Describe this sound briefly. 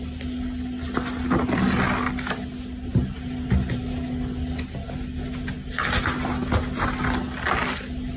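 Paper pages of a spiral-bound notebook being turned and handled: two spells of soft rustling and scraping.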